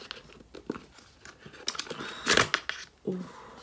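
Printed cardboard sleeve of an eyeshadow palette being torn and pulled open, with small crinkles and scrapes and one louder tear about two and a half seconds in.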